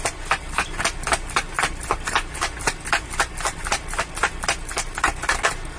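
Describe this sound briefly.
A deck of tarot cards being shuffled by hand.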